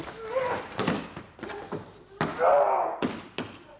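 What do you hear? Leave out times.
Grappling on a foam mat: bodies thudding and scuffing against the mat in several sharp knocks, with strained grunts from the fighters.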